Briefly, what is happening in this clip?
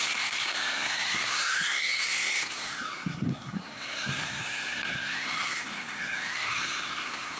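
Electric motor of a radio-controlled toy buggy whining, its pitch gliding up and down again and again as the car speeds up and slows.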